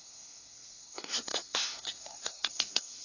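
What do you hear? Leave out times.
Steady high-pitched insect chorus.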